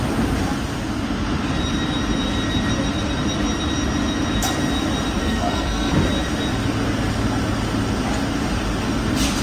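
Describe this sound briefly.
Thameslink Class 700 electric multiple unit drawing to a stop and standing at the platform, its onboard equipment humming steadily.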